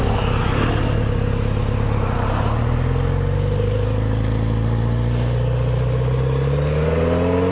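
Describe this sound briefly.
Kawasaki Z900RS inline-four engine running under way.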